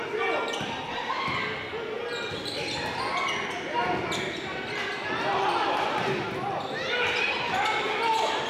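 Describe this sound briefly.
Basketball being dribbled on a hardwood gym floor, short repeated bounces, under a running mix of players' and spectators' voices echoing through the gym.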